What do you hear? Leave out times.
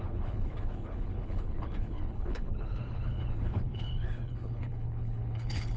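Bus diesel engine running with a loud, steady low drone, its exhaust pipe joint come loose so the engine is leaking exhaust and has lost power.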